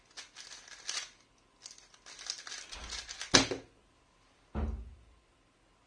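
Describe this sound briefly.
Plastic 3x3 speedcube being turned fast by hand.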